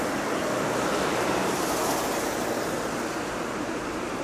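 Steady rushing outdoor background noise with a flickering low rumble and no distinct events.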